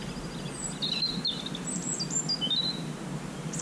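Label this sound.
songbird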